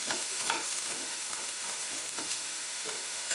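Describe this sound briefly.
Boiled potato pieces dropping into hot oil in a frying pan and frying.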